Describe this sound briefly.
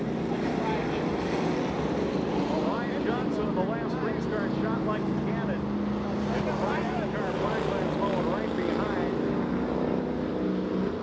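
Street stock race cars' V8 engines running at low pace on a dirt oval during a caution period, a steady engine drone from several cars at once, with voices in the crowd.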